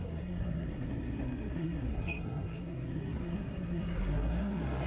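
Snowmobile engine idling steadily just after starting, with the machine standing still; the revs rise briefly near the end before the sound cuts off suddenly. Two faint short beeps come about two seconds in.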